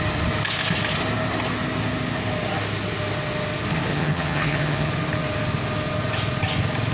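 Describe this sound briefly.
Kobelco SK75 hydraulic excavator's diesel engine and hydraulics working as it digs a trench and lifts a loaded bucket.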